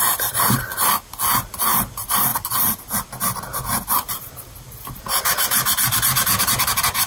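Pencil sketching on sketchbook paper: short scratchy strokes about twice a second, a brief pause past the middle, then a faster run of quick strokes over the last couple of seconds.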